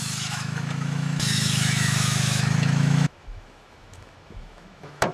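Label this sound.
saw and hammer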